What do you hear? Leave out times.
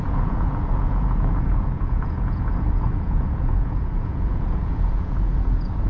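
Steady in-cabin road and engine noise of a Hyundai Creta SUV driving at low speed, a constant rumble with no sudden changes.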